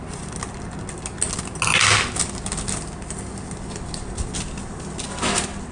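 A foil instant coffee sachet being handled and shaken out into a steel bowl: crinkling and rustling with many light clicks and taps. The loudest crinkle comes about one and a half seconds in, and another near the end.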